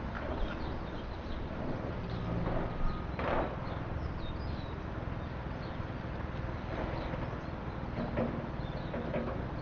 Mühltal, Boppard, Deutschland - Bauarbeiten bei Boppard am Rhein - Traumschleife Elfenlay
Bauarbeiten an der Bahnstrecke.
Boppard, Germany